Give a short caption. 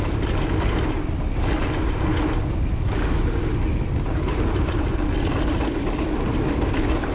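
Mountain bike riding down a dirt trail: a steady buzz from the rolling bike.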